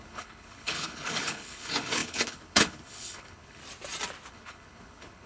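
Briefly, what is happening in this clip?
Handling noise from camp furniture being set in place: a folding camp table and a folding chair clunk and rattle as they are put down and moved, with rustling between.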